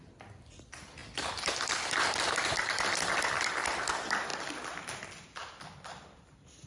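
Small audience applauding, swelling about a second in and dying away over the next few seconds. A few footsteps on the stage floor come before it.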